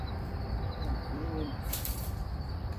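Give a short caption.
Outdoor creek-side ambience.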